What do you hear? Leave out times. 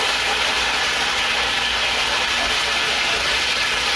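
Sliced potatoes frying in hot oil, a steady sizzle, with a few light taps of the wooden spoon stirring them in the pot.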